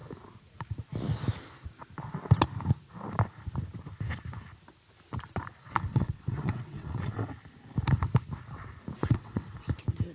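Handling noise from a handheld microphone being passed hand to hand along a table: a string of knocks, bumps and rubbing.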